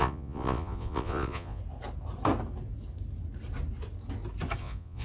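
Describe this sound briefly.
Cardboard product box being opened and handled: a string of rustles, scrapes and light taps as the flaps and inner cardboard insert are worked.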